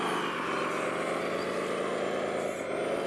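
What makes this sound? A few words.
RC loader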